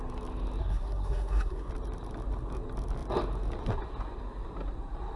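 Car engine and tyre noise heard from inside the cabin while driving: a steady low rumble with a faint hum, and two short knocks about three and three and a half seconds in.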